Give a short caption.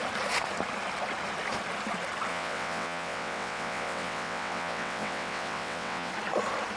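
Small forest brook running over stones and little cascades, a steady rush of water.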